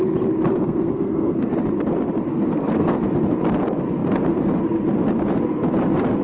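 Mountain bike rolling at speed on an asphalt lane: a steady hum of the tyres on the pavement under wind rushing on the microphone, with a few light clicks.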